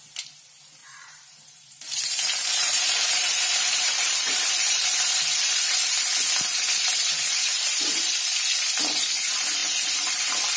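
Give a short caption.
Curry leaves hitting hot oil in a kadai with popped mustard seeds and dried red chillies.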